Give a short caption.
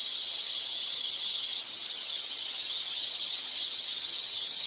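A chorus of tropical forest insects.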